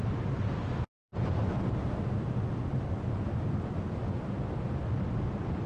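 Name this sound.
river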